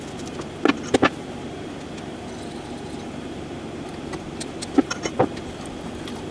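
A few sharp clicks and taps of hands and cotton swabs against a VCR's metal tape-deck mechanism during cleaning: three close together about a second in, then two or three more around five seconds in, over faint hiss.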